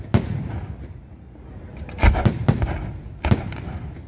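Fireworks shells bursting in the air: a bang just after the start, three quick bangs about two seconds in and two more around three and a half seconds, with a low rumble carrying on between them.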